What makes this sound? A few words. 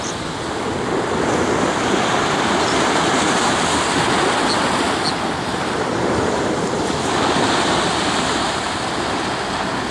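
ocean surf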